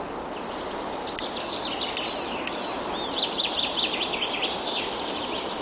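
Several small songbirds chirping and trilling in quick high notes, busiest in the middle, over a steady background hiss. A single sharp click about one and a half seconds in.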